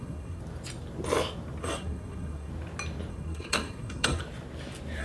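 Metal forks clinking and scraping against bowls as noodles are twirled and eaten: about six sharp clinks at uneven intervals over a steady low hum.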